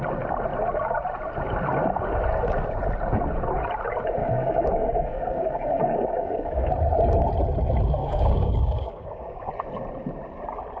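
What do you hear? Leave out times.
Muffled sloshing and gurgling of seawater around a submerged camera during snorkeling, in uneven surges.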